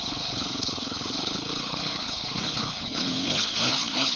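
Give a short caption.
Honda CRF250X four-stroke single-cylinder enduro engine running steadily under way.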